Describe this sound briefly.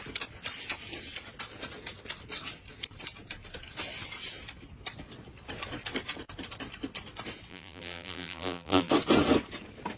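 Close-up eating sounds of two people: chewing, lip-smacking and slurping rice-noodle soup, with the light click of chopsticks and a spoon.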